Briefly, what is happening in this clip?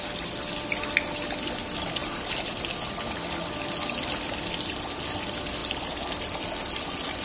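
Water splashing and trickling steadily from a tiered garden fountain.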